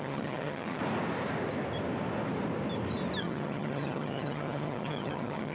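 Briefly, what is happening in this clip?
Surf rushing steadily on a beach.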